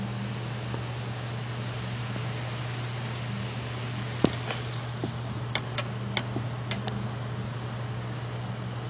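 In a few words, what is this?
hand tool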